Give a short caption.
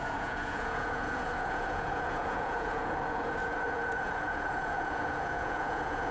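Inside a rapidKL ART Mark III (Bombardier Innovia Metro 300) linear-induction-motor train car as it runs, with a steady high whine.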